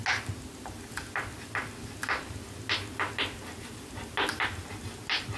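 Chalk writing on a chalkboard: faint, short taps and strokes, irregular, about two or three a second, as letters are written.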